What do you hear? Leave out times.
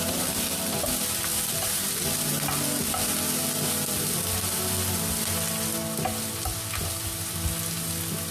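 Sliced red onions sizzling in hot oil in a nonstick frying pan, the sizzle starting suddenly as they drop in, with a wooden spatula stirring them and knocking against the pan now and then.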